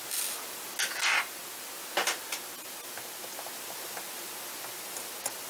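Small metal repair tools being handled on a work surface: a cluster of sharp clicks and knocks, the loudest just before one and a half seconds in. Faint ticks follow as a precision screwdriver tip is worked into a screw on the lens mount.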